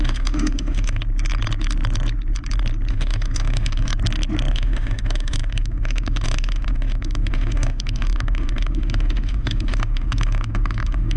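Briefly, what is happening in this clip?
Mountain bike rolling over a gravel trail: a steady low rumble with a constant crackle and rattle of small clicks from the tyres on loose gravel and the bike shaking.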